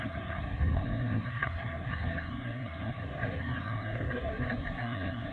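Jet airliner rolling on the runway, heard from a distance as a steady low rumble.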